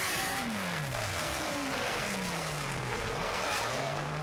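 Two drift cars' engines revving hard through a tandem run: the engine pitch falls twice and then climbs again near the end, over the noise of the cars and their tyres sliding.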